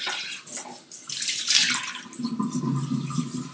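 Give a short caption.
Water running and splashing in a kitchen sink, uneven, with short breaks.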